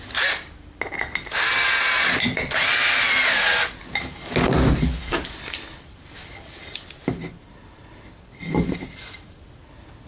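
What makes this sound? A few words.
cordless drill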